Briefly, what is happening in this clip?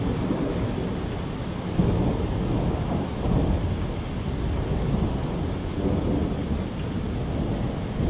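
Long rolling thunder over steady rain.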